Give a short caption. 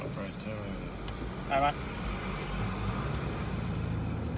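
Four-wheel-drive engine running at low speed while crawling along a soft sand track, heard from inside the cabin.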